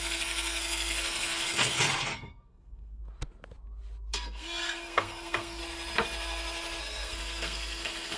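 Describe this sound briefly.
A 20-volt cordless drill boring a hole through metal, its motor running steadily.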